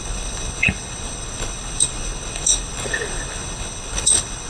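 Computer mouse clicking, three short sharp clicks spread over a few seconds, with a softer, lower knock just under a second in.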